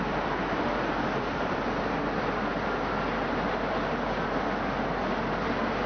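Cat 6060FS hydraulic mining shovel and Cat 793D haul truck at work loading: a steady, dense din of heavy diesel machinery and hydraulics, holding an even level with no distinct knocks or impacts.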